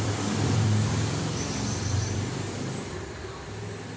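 Low, engine-like rumble that swells about a second in and then slowly fades.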